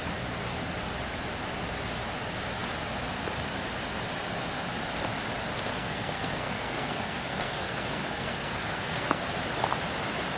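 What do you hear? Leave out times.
Running water of a small stream or culvert outflow, a steady rushing that grows gradually louder.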